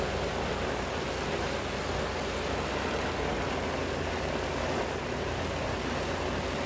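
Ilyushin Il-14T's left Shvetsov ASh-82T fourteen-cylinder radial engine running steadily with its propeller turning, a low even engine drone under a broad rushing noise.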